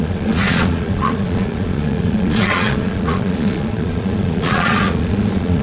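A man exhaling hard three times, about two seconds apart, breathing heavily while doing burpees. A steady low hum runs underneath.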